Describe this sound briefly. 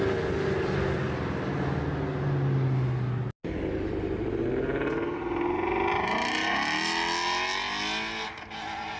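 Car engines revving hard, their pitch climbing and falling repeatedly.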